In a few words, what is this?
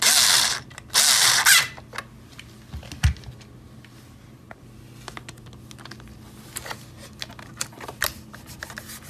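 power screwdriver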